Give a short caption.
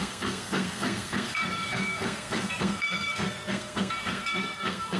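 Two-foot-gauge steam locomotive Monson No. 3, a little Forney tank engine, working along with a steady rhythmic exhaust chuff and steam hiss.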